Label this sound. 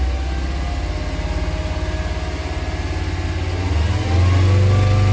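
car engine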